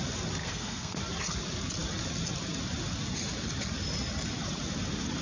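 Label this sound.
ambient noise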